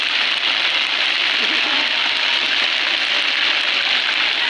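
Fountain water jets arcing and splashing steadily into a stone channel, a continuous hiss of falling water.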